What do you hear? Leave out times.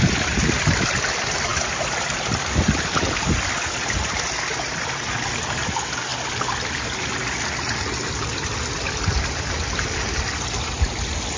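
Steady trickling and splashing of water from a pond fountain and a small stepped waterfall running into a koi pond.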